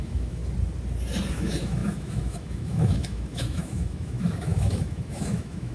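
Pencil scratching faintly along construction paper, tracing around a hand in short, uneven strokes with small ticks.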